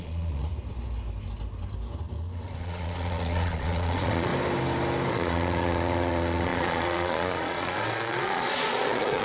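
Chevy drag car's engine: a low rumble at first, then held at steady revs on the start line, then launching about six seconds in with revs climbing steeply and a brief drop near the end.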